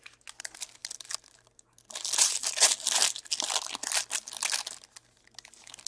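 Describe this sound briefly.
Hands unpacking a box of Upper Deck Premier hockey cards: a few sharp knocks from the box and its metal tin being handled.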